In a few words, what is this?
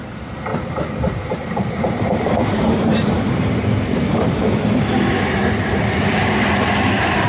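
electric train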